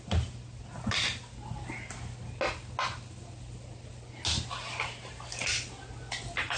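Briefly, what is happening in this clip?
Irregular knocks and clicks, a dozen or so, over a faint steady low hum.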